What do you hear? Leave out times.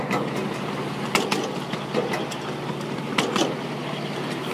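Miniature railway train running along narrow-gauge track, heard from on board: a steady rumble of the coaches' wheels on the rails over a low hum, with irregular sharp clicks and clacks from the wheels and track.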